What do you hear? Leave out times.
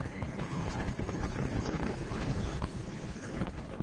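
On-ride sound of a steel roller coaster: heavy wind buffeting the camera over the rumble of the train.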